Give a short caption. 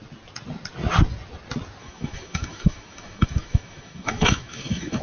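Handling noise from a laptop being picked up and moved: scattered clicks, knocks and rustling.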